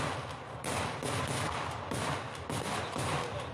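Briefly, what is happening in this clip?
Daytime aerial fireworks.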